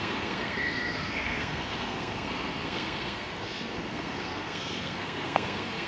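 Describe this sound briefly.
Open-air ambience: a steady wash of distant noise.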